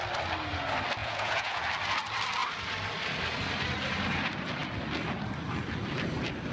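Jet engines of US Navy Blue Angels F/A-18 Hornets flying past: a loud, steady rushing jet noise, with a falling whine in the first second as a jet goes by.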